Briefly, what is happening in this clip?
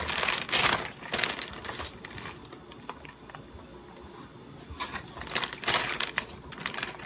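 A clear plastic freezer bag crinkling and rustling in irregular bursts, with small clicks and taps, as it is handled and filled with chopped green onions.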